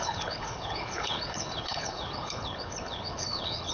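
A small songbird singing: a steady run of short, high, curving whistled notes, about three a second, with a few sharp clicks scattered through, the loudest about two seconds in.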